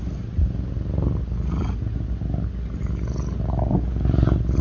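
Lynx point Siamese cat purring steadily, a low rapid rumble that grows louder near the end.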